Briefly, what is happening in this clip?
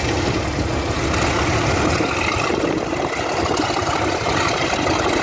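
Class 37 diesel locomotives' English Electric V12 engines working as the train moves past, a loud, steady drone with a low rumble that builds over time.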